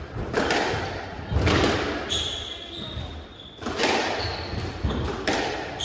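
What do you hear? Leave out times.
Squash rally.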